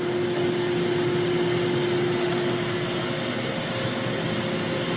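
Workshop dust extractor running steadily through its hose, an even rushing noise with a constant low hum; a second, higher steady hum joins about halfway through.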